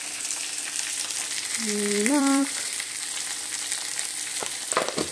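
Food sizzling steadily in hot oil in a kadai. A short voiced hum comes about one and a half seconds in, and a couple of light clicks near the end.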